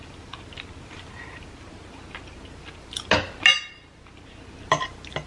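Knife and fork clinking against a ceramic plate while cutting pot roast: faint small ticks, then two sharp clinks a little past the middle, the second ringing briefly, and a few lighter clicks near the end. Soft chewing and mouth clicks lie under it.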